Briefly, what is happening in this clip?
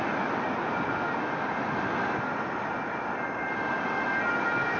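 Steady noise of dense motorway traffic.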